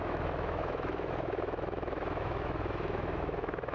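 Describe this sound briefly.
MV-22 Osprey tiltrotor running.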